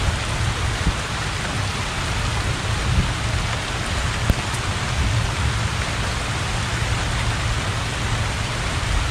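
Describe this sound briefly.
Heavy rain pouring steadily onto open water, with a low rumble underneath that swells now and then.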